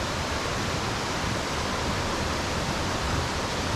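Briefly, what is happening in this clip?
River rapids rushing over rock ledges, a steady, even rush of water.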